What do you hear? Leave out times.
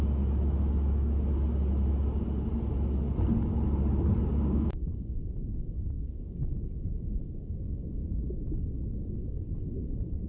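Road and engine noise inside a car at motorway speed: a steady low drone.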